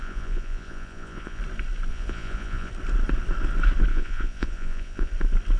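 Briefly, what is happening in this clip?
Mountain bike descending a dirt singletrack, heard from a camera on the rider. Wind buffets the microphone and the tyres rumble over the dirt, with scattered rattles and clicks from the bike.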